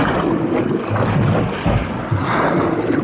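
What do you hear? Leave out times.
Wind buffeting the microphone over choppy sea, with waves slapping and sloshing against a small boat's hull in uneven surges.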